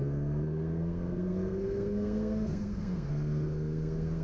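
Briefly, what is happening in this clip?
2016 Hyundai Veloster Turbo's 1.6-litre turbocharged four-cylinder under hard acceleration, heard inside the cabin.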